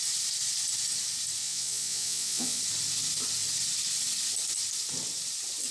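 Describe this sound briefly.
Paneer cubes frying in hot oil in a steel kadai: a steady sizzle with a few scattered pops and crackles.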